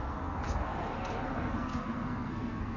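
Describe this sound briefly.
A car passing on the street.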